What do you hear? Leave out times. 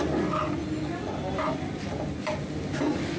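Spatula stirring and scraping snake gourd bhaji in a frying pan over a steady sizzle of oil, as the vegetable slow-fries soft. About seven sharp scrapes and knocks of the spatula on the pan come at uneven intervals.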